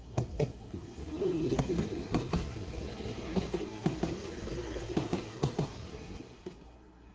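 A JR West 201 series electric train pulling away and accelerating. Its wheels clack over rail joints and points in quick, uneven pairs, over a motor whine that rises slowly in pitch as it speeds up. The sound dies away near the end as the train leaves.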